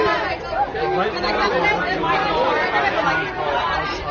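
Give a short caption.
People talking, with several voices overlapping as chatter.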